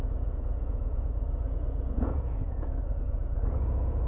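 Harley-Davidson Fat Bob's Milwaukee-Eight 107 V-twin running at low road speed, a steady low pulsing rumble. A brief sharper sound cuts in a little past halfway, and the engine note grows fuller near the end as the bike rounds a corner.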